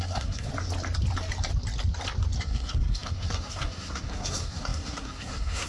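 Dogs eating at their bowls: quick, irregular wet smacking and chewing sounds, under a low rumble.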